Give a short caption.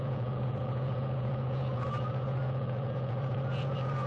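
Fire engine running steadily at highway speed, heard from inside the cab as a constant low drone. A siren wails faintly over it, rising and falling.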